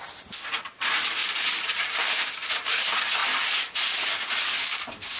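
Baking paper crinkling and rustling as it is pressed and smoothed into a baking tray by hand, in a run of bursts starting about a second in.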